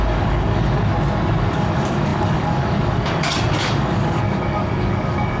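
Steady roar of a glassblowing furnace filling the workshop, with two short sharp sounds close together about halfway through.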